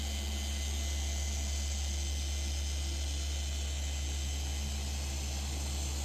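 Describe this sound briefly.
Rupes dual-action random-orbital polisher running steadily with a yellow foam pad pressed on black car paint, polishing out holograms. It gives an even low motor hum with a few steady tones over it.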